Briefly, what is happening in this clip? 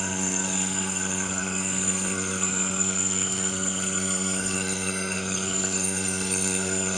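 Steady electric machine hum: a constant low drone with a faint high whine above it that wavers in pitch now and then.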